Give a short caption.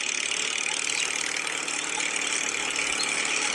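Small motor of a miniature model tractor running steadily with a continuous mechanical whine. Now and then it rises briefly in pitch as it speeds up.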